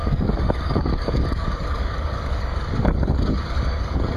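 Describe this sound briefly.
Diesel-electric freight locomotives idling: a steady, low engine rumble that holds even throughout.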